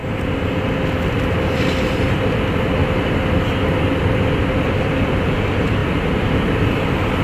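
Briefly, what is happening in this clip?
Steady cabin noise of a jet airliner, its underwing turbofan engine running with a constant hum on approach to landing.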